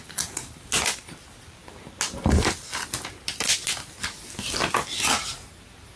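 Plastic shrink wrap being peeled off a phone box: short crinkles and clicks, with a louder dull knock about two and a half seconds in.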